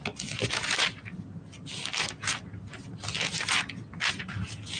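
Paper being handled, rustling and crinkling in short, irregular bursts.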